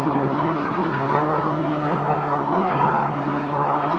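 Engine running steadily: a constant drone under a rushing noise, with no change in pitch.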